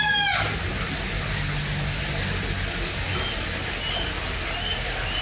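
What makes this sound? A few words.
rooster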